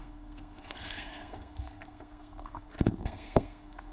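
Insulated crimp spade connectors on bilge pump wiring being handled and pushed together, with a few sharp clicks about three seconds in, over a steady low hum.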